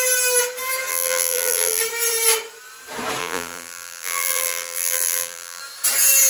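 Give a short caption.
Small handheld high-speed rotary tool whining as it grinds on a metal stand, in several passes with short breaks, its pitch dipping slightly under load.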